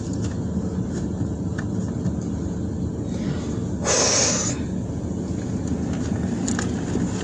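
Steady low hum of a car cabin, with one short, sharp nasal sniff about four seconds in from a person who is upset.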